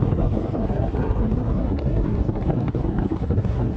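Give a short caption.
Wind buffeting the microphone of a camera on a motor scooter riding at road speed: a steady, loud, deep rush with no let-up.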